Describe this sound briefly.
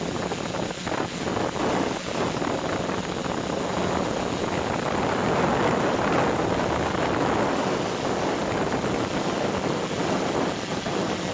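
Camera drone's electric motors and propellers whirring steadily: a constant high whine over a rushing hiss, swelling a little at times.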